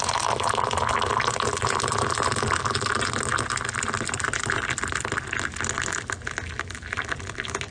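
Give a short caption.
Water poured from a kettle into a mug over a tea bag, splashing as the mug fills.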